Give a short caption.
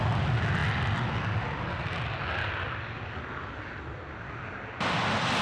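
Fighter jet engine running in full afterburner, a loud, dense rumble.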